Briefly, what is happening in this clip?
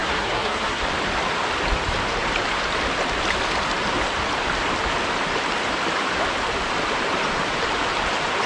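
Shallow river running over boulders and stones: a steady rushing of flowing water.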